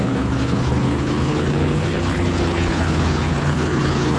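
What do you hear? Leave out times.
A 450-horsepower airboat engine and its caged propeller are running under way.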